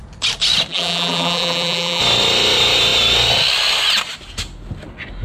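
Power drill boring a 1 3/8-inch Forstner bit into a wooden rail to cut out a mortise. It starts about half a second in, runs steadily for about three seconds and stops.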